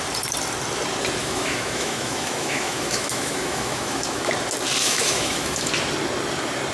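Fish sauce being poured from a bottle into a pot of steaming broth: a few faint clicks of the bottle and a short, soft trickle of liquid about four and a half seconds in.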